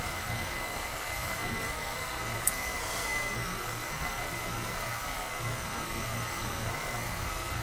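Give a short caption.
Steady hiss of recording noise with a low hum and a thin, constant high whine, broken by a few faint, brief clicks of hands handling hair and pins.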